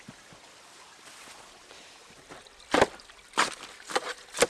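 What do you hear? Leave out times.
A spade chopping repeatedly into sticky clay backfill behind a timber sleeper, packing it to waterproof a small weir.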